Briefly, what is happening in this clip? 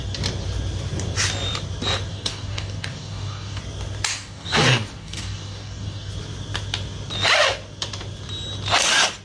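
Cordless electric screwdriver run in several short bursts, backing out the bolts of a Yamaha Jupiter Z1's right-side engine cover.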